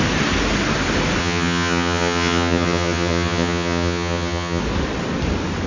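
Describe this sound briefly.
Sea surf washing onto a sandy beach and rocks.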